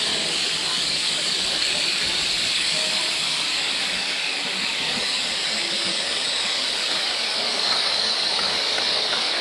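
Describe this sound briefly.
Steady hiss of steam from 5-inch gauge live-steam model locomotives, even and unbroken, with no clear exhaust beat.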